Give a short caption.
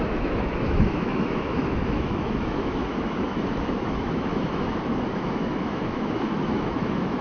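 Steady rush of a shallow, fast river running over rocks, with wind buffeting the microphone.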